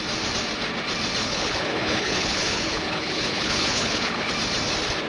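Column-mounted electric rotary rock drill running, boring into bituminous shale: a steady, dense grinding noise that swells and fades slightly about once a second.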